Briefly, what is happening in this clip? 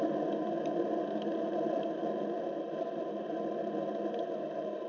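Onewheel XR riding: the hub motor's whine and the tyre rolling over pavement make a steady road noise, with a faint whine that shifts in pitch with speed and an occasional tick from cracks in the surface.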